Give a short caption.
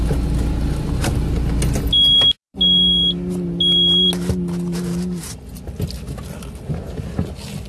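Car engine idling with a steady low hum.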